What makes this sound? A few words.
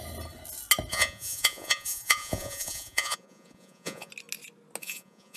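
cooking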